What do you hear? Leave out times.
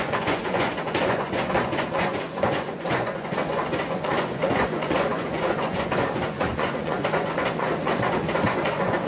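Continuous forge-workshop machinery noise: a steady low machine hum under fast, repeated metallic clattering and knocking from a mechanical power hammer at work.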